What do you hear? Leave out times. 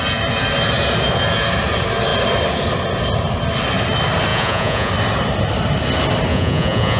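Twin turbofan engines of a private business jet (a Bombardier Challenger 600-series type), first running at low power with a steady whine.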